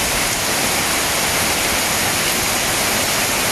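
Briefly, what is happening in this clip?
Steady rain falling, an even hiss throughout.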